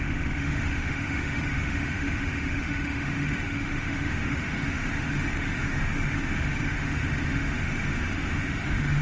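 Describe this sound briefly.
Car driving steadily along a snowy road, with a continuous low rumble of engine and tyre noise.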